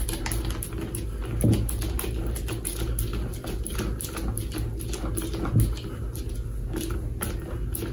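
Jubilee clip (worm-drive hose clamp) being tightened with a small hand driver, making a run of small irregular clicks as it clamps the pipe bag onto the chanter stock. There are two soft thumps, one near 2 seconds in and one near 6 seconds in.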